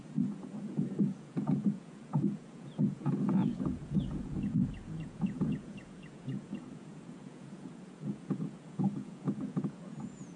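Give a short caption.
Irregular knocks and rattles on a plastic fishing kayak's hull and gear, with faint quick ticking, while a fish is fought on a bent rod.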